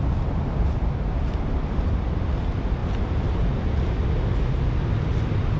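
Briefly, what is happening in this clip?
Steady low rumble of wind buffeting the microphone of a camera carried along a stone forest path.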